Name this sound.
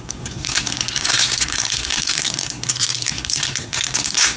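foil wrapper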